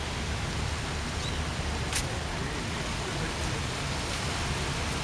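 Wind rumbling on the camera's microphone, a steady low noise, with one sharp click about one and a half seconds in.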